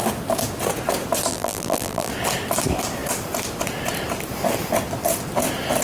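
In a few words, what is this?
fish scaling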